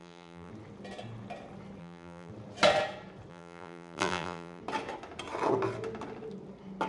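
Metal spatula stirring and scraping thick cooked masala in a metal kadhai, with repeated clinks and scrapes against the pan from about four seconds in. One loud metal clank comes about two and a half seconds in.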